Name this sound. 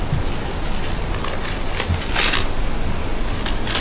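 paper rustling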